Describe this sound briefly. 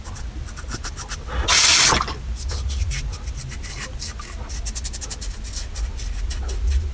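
Safety razor with an Edison stainless blade scraping through lather and stubble: a fast, dry crackle of short strokes.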